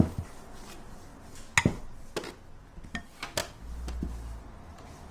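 Dishes and utensils clattering: about half a dozen separate knocks and clinks, the sharpest under half a second in.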